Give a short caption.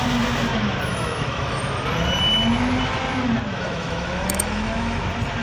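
Caterpillar 950B wheel loader's diesel engine working under load, its pitch rising and falling over and over as it revs up and down.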